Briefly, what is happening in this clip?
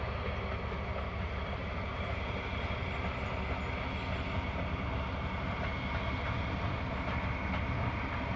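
Small green BR diesel shunter hauling passenger coaches past, its engine running steadily as the coaches roll by on the rails.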